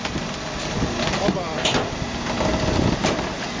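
Rear-loading garbage truck's compactor crushing a couch, over the truck's steady running noise, with several sharp cracks and snaps as the couch breaks up.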